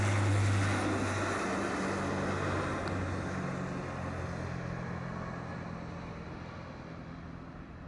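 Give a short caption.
Bombardier Dash 8 Q400's twin Pratt & Whitney PW150A turboprops at take-off power.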